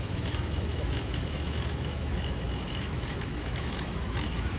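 Metal shopping cart rolling across a polished concrete floor: a steady low rumble from the wheels with light clicks and rattles.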